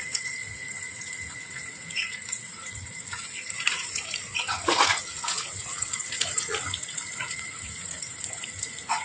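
Spice masala frying in oil in a kadhai: faint sizzling and crackling with scattered small pops, and one louder click about five seconds in.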